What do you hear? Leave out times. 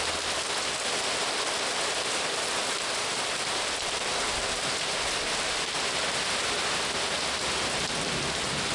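Heavy thunderstorm rain pouring steadily.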